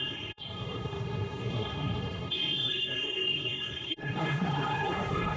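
Vehicle horns honking over steady street traffic noise. One horn blast is cut off sharply about half a second in. A second long blast comes around the middle, and a horn of a different pitch sounds near the end.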